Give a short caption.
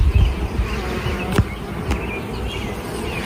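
Honey bees buzzing around an opened nuc box as a comb frame is worked loose and lifted out.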